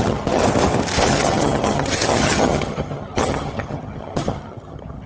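Consumer aerial fireworks going off: a sharp bang, then about three seconds of dense crackling, then a few more separate bangs.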